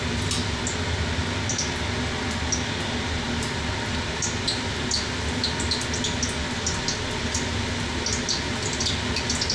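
Semolina-batter pitha deep-frying in hot oil in a kadai: the oil sizzles with scattered small pops and crackles that come more often in the second half. Under it runs the steady hum of a kitchen chimney fan.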